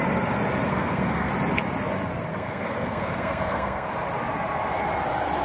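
Diesel engine of a Mitsubishi Fuso heavy truck running steadily, ready to take up the tow of a crashed truck.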